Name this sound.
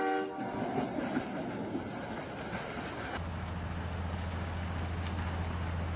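train snowplow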